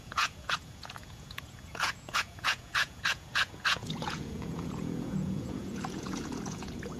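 A banana blossom being shaved with a banana-blossom shaving knife: a quick run of crisp slicing strokes, about three a second, as the shreds drop into a basin of water. About three and a half seconds in, the strokes stop and are followed by a steady sloshing and swishing as a hand stirs the wet shreds in the basin.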